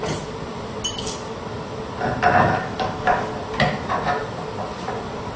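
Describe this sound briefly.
Irregular small clicks and knocks of hardware and bentwood frame parts being handled while a rocking chair is put together by hand, over a faint steady hum.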